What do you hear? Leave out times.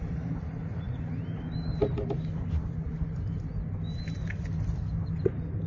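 Wind on the microphone, a steady low rumble.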